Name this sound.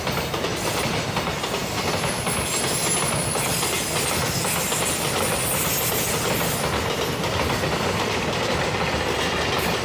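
freight train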